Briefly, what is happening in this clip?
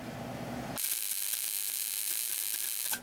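High-voltage sparks from an ignition coil driven by a relay buzzer, snapping rapidly across a spark gap between two brass acorn nuts.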